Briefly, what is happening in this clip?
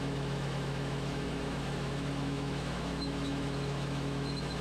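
Stand-on lawn mower's engine running steadily under load while its blades cut grass, heard close up from the operator's platform as an even, unbroken drone.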